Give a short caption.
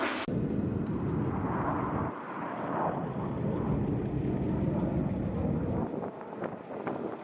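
Blue Angels F/A-18 Super Hornet jets flying past overhead: loud, rushing jet engine noise with sweeping shifts in pitch as they pass.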